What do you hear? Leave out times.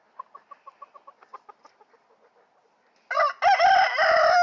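Roosters crowing.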